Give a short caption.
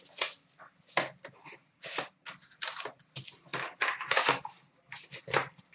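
A trading-card box being opened and its foil pack torn open: a string of irregular crinkling and tearing rustles of foil wrapper and cardboard.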